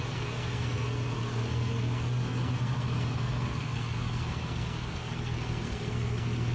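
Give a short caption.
A 1966 Plymouth Valiant Signet's engine idling steadily, a low even hum.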